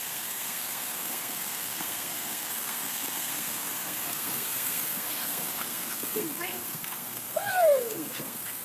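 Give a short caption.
Lawn sprinkler spraying water onto a trampoline mat, a steady hiss. Children's voices call out now and then over it.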